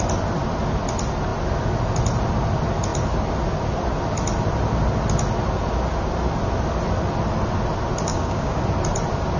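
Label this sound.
computer mouse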